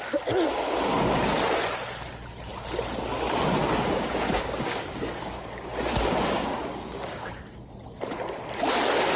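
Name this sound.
lake waves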